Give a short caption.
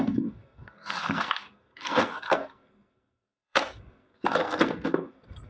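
Tools and small metal parts knocking and clattering on a wooden bench and in a wooden parts tray as it is pulled out and rummaged through. It is a series of irregular knocks and rattles with two brief pauses.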